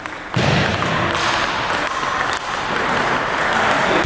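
Table tennis balls ticking sharply off tables and paddles, a few scattered clicks, one of them near the end, over the steady hubbub of a large gym hall.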